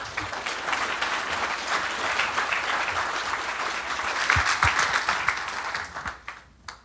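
Audience applauding a conference talk: clapping swells in quickly, runs for about six seconds and dies away, with a few last scattered claps near the end.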